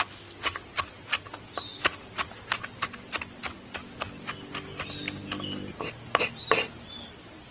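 A large knife chopping chillies on a thick round wooden chopping block: sharp, regular knocks of the blade on the wood, about three a second, with two louder strikes near the end.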